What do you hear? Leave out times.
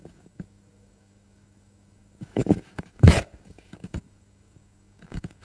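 Handling noise: scattered light clicks and knocks as the recording device and the scooter are moved about.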